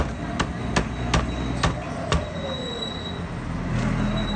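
A cleaver chopping roast duck on a round chopping block: about six sharp chops, one every half second or so, in the first half, then a pause.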